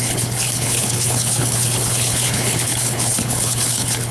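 Wire whisk beating a frothy beer batter in a bowl: a steady run of quick scraping, splashing strokes.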